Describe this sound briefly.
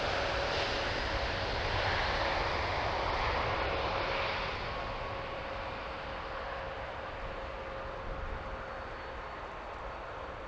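Boeing 787-9's twin GEnx-1B turbofans at takeoff power as the jet goes away after takeoff.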